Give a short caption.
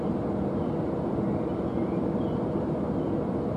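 JR East 701 series electric train creeping toward the platform: a steady, even hum.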